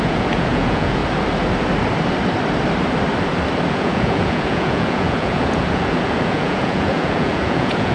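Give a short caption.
Water pouring over a concrete dam spillway and churning in the pool below: a steady, even rush.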